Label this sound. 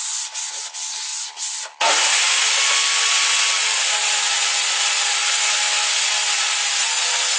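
sanding, table saw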